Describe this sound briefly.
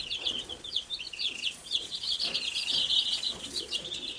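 A brood of Wyandotte bantam chicks peeping.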